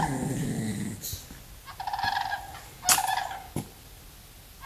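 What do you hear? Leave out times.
Wild turkeys gobbling far off, faint: about four short, rapid gobbles from several birds, with quiet gaps between them.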